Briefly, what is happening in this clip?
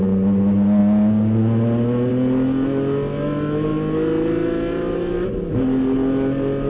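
Race car engine heard from inside the cockpit at high revs, revving up through the gears in long rising pulls with a brief break at each shift. Its pitch drops several times as the car brakes and downshifts for corners, over steady wind and road noise.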